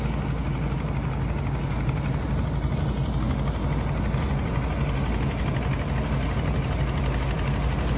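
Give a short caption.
Engine and cutting gear of a self-propelled grass-cutting machine running steadily as it drives through tall grass and cuts it. There is a constant low hum with an even noise over it.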